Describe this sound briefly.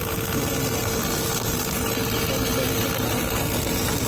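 Wire-fed (MIG/MAG) welding arc burning steadily on a steel pipe joint under an automatic orbital welding carriage: an even crackling hiss with spatter, and a faint steady hum underneath.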